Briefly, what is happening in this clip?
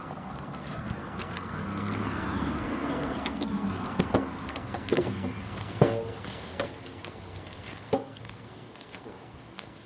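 Street traffic ambience.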